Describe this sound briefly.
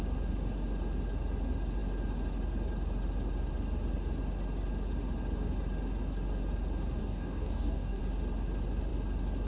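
Steady low rumble of a vehicle driving, unchanging throughout, with a faint steady high whine above it.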